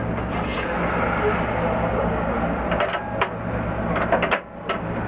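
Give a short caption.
Cab of a stationary 2100-series electric train: a steady low hum of its onboard equipment, with sharp clicks as the brake valve and controller handles are worked.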